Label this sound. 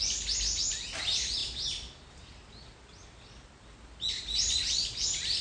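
bird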